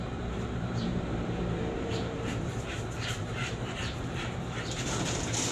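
American bully dogs moving about, making a run of short scuffing sounds, about three a second. Near the end there is a louder rustling clatter as one dog steps into a kennel with a plastic slatted floor.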